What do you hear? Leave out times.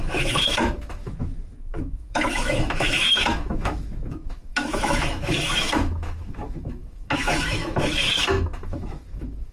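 Spokeshave cutting along a wooden chair spindle held in a shave horse.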